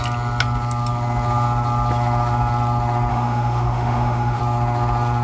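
Old LiftMaster 1000-series V-belt-drive garage door opener switched on with a sharp click, then running steadily: its Westinghouse AC motor gives a steady hum as it drives the belt and the threaded limit-cam shaft.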